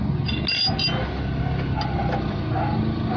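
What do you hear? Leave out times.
Steel combination wrench clinking against a tie rod end's nut as it is worked loose.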